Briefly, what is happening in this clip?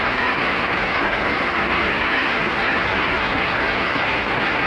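A large audience applauding steadily, a sustained ovation.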